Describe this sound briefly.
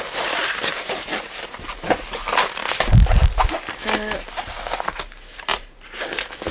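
Rustling and crinkling of a rolled diamond-painting canvas and its paper release cover as it is unrolled and smoothed flat by hand.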